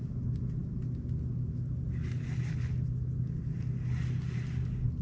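Small boat motor running steadily with a low, even hum, with two faint hisses over it near the middle.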